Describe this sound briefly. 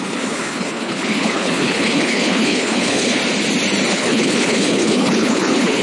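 Surf washing onto a sandy beach.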